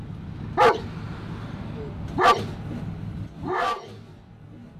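German Shepherd puppy barking three times inside a car, the barks about a second and a half apart, over a steady low hum.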